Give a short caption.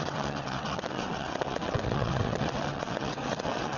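Aerial fireworks display: a dense run of crackling and popping from bursting shells and crackling stars.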